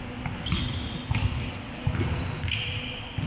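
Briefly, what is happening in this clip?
Basketball bouncing on a court during play.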